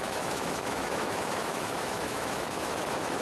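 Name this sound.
rain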